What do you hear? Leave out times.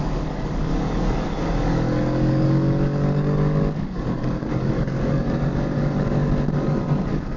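Kawasaki Z650's parallel-twin engine under way.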